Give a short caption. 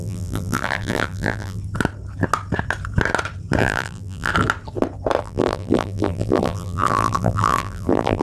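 Pieces of chalk being bitten and chewed close to the microphone: irregular sharp crunches throughout, over a low steady hum.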